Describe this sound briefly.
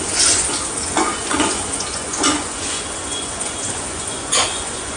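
Mustard seeds, cumin, green chillies and dried red chillies sizzling steadily in hot oil in an aluminium kadai on a low flame. A steel ladle stirs them, clinking against the pan a few times.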